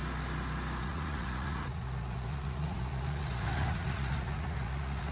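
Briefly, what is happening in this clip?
Orec HRC663 tracked hammer-knife brush cutter's four-stroke engine running steadily as the machine is driven through scrub.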